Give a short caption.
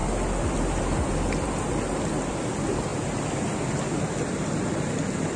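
Steady rush of a shallow mountain river running over and between boulders.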